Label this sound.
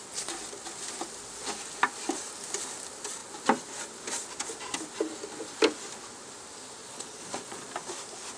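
honeybees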